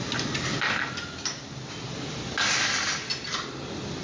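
Arc welding: the welding arc crackles and hisses in short bursts as the rod is struck, a brief one about a second in, a longer one of nearly a second past the middle, and another starting near the end.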